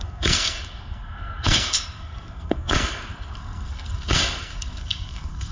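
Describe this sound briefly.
AEA HP SS .22 PCP air rifle firing semi-automatically.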